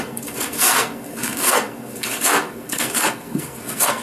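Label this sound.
trowel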